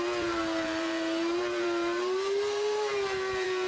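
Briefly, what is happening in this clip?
DeWalt benchtop thickness planer running with a rough board fed through it: a steady high motor whine whose pitch sags and lifts slightly as the cut loads the motor.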